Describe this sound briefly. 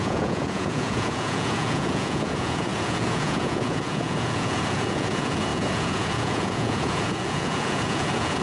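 Steady loud rush of air over a glider in flight, an even noise that does not let up.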